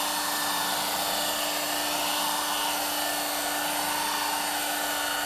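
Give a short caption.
Electric rotary polisher running steadily at low speed, its pad buffing a gelcoat panel with finishing compound under light pressure.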